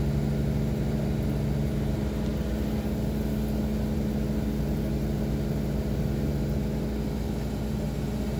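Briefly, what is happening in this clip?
Steady hum of a washing appliance's pump motor, with water spraying inside the tub.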